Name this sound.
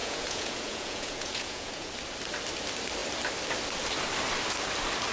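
rain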